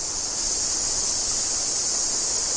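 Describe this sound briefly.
Fast-flowing mountain creek rushing over rocks, with a steady high-pitched chorus of cicadas over it.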